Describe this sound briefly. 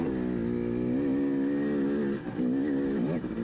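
2018 KTM 250 XC-W TPI two-stroke dirt-bike engine under way on a trail, its pitch rising and falling over and over as the throttle is opened and closed.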